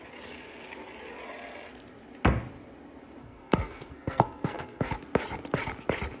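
Fluffy shaving-foam slime being squished and kneaded in a steel bowl. A soft hiss is followed by one loud click about two seconds in, then a run of irregular sticky crackles and pops, a few a second.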